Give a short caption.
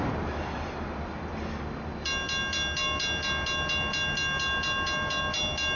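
EMD diesel locomotive running past at close range.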